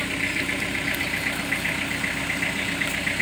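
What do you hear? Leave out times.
An engine running steadily at an even speed, a constant drone with a low hum that does not change.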